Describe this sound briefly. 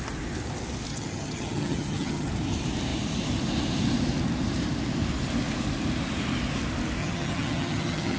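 Steady low rumble of wind and ocean surf, swelling and easing slowly, with a faint hiss and crackle from steaks grilling over charcoal.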